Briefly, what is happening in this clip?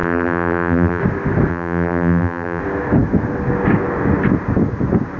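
Wind buffeting the camera's microphone.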